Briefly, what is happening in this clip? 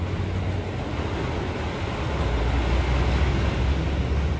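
Komatsu bulldozer's diesel engine running while the machine works.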